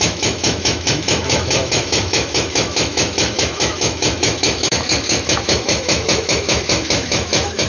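Rapid, very even hammer blows on metal, about five a second, which stop near the end, followed by a few separate knocks.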